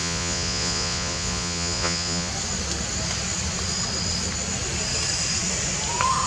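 Outdoor ambience: a steady hiss with a short, high insect chirp repeating about once a second, a faint click twice, and a brief whistle-like tone near the end.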